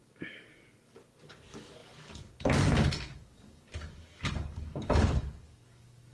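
Back door being opened: a loud thump and rumble about two and a half seconds in, followed by three more bumps.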